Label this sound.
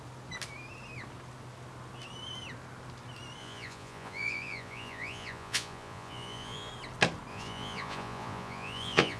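goshawk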